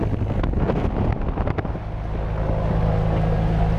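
Single-engine light aircraft's propeller engine running steadily, with propeller wash buffeting the microphone. Several knocks in the first two seconds come from people climbing aboard through the cabin door.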